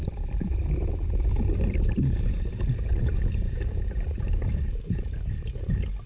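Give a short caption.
Low underwater rumble of water rushing past a camera housing as a freediver descends, with scattered faint knocks.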